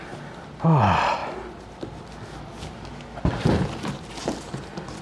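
A man's heavy, breathy exhale of effort, falling in pitch, about a second in, as he hefts a large cardboard drum box. Around three and a half seconds in comes a thump, then some rustling of the cardboard box being handled.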